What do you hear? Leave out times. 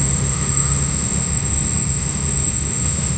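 Insects buzzing steadily at one high pitch over a low, uneven background rumble.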